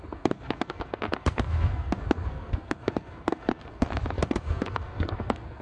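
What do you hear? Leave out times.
Aerial fireworks shells bursting in a rapid barrage.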